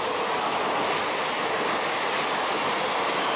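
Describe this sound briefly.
Passenger coaches of an express train passing at speed without stopping: the steady, loud rush of steel wheels running over the rails.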